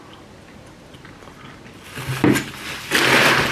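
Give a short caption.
Cardboard box and bubble-wrap packing rustling and crinkling close to the microphone as a bottle is taken out.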